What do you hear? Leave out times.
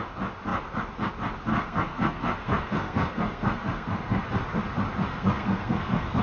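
Model railway train of coaches rolling past on the track, its wheels clicking over the rail joints in a fast, steady rhythm over a continuous rolling rumble.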